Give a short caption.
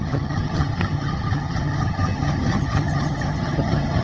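A broad-gauge diesel-electric locomotive running with its train, a steady low rumble growing gradually louder as it approaches.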